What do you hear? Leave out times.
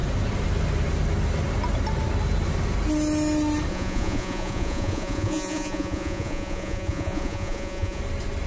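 Locomotive horn sounding four short blasts.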